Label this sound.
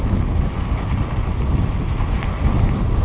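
wind noise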